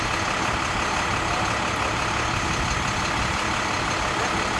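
Steady jet engine noise of a business jet idling on the apron: an even rushing hum with a faint high whine above it.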